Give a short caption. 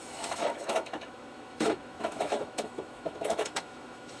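Small plastic and metal printer parts clattering as they are handled and set down on a table.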